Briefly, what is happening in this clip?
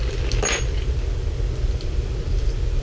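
Old motorcycle clutch plates clinking as they are handled and slipped into a plastic zip-top bag, the bag crinkling, with scattered sharp metallic clicks throughout. A steady low hum lies underneath.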